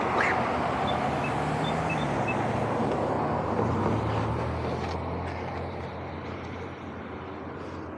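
Road traffic passing through an intersection: a pickup truck's engine and tyres going by close, the engine pitch rising and falling, then the noise easing off over the second half. A few short high chirps sound near the start.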